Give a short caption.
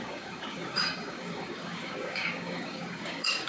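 A metal spoon clinking against bowls.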